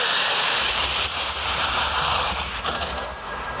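A ski jumper's skis running down the inrun track at about 94 km/h, a steady rushing hiss, with a low rumble joining about a second in.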